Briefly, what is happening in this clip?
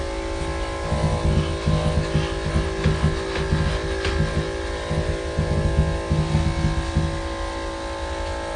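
Electric dog-grooming clippers fitted with a #5 blade running with a steady hum as they shave a Shih Tzu's coat.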